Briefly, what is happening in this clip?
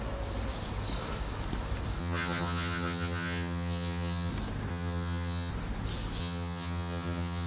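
Small birds chirping, with short high calls repeating, over a low steady background hum.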